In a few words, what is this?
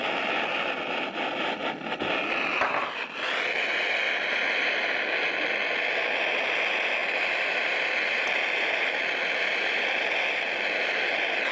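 soldering iron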